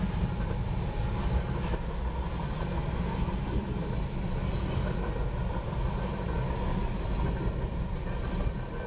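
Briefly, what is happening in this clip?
Horn of a Union Pacific GE AC44CW freight locomotive sounding for a grade crossing, several notes together.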